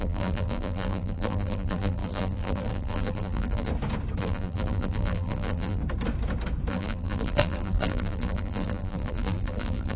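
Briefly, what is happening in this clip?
Rain pattering on a car roof, heard from inside the cabin: an even hiss dense with small ticks over a steady low hum.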